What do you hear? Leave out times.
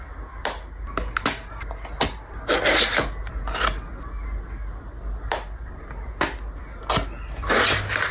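Close-miked ASMR unboxing handling sounds: long acrylic nails tapping and clicking on cardboard makeup boxes and compacts, with paper rubbing as boxes are opened.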